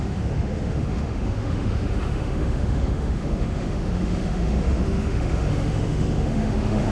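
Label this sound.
traffic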